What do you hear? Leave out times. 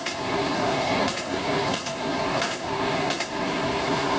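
Staple gun firing staples into the thin plywood wall skin, one sharp shot after another at uneven intervals, sometimes two in quick succession, over a steady mechanical hum.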